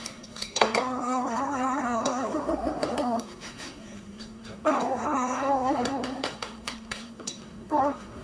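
A kitten making two long, wavering yowls of a couple of seconds each, then a short one, over small clicks and crunches of kibble being eaten from a bowl.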